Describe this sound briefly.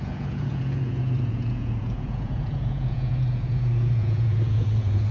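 Car engine running at low revs.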